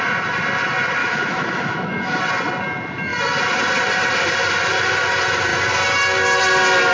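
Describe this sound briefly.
Diesel freight locomotive's air horn blowing for a grade crossing.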